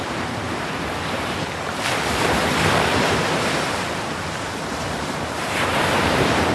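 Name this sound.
waves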